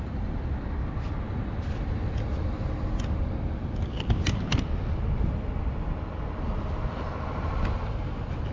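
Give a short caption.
Steady low outdoor rumble.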